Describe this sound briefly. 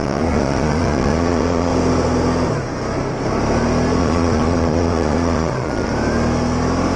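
Goes 520 quad's engine, heard up close from on board, revving up and down again and again as the throttle is worked.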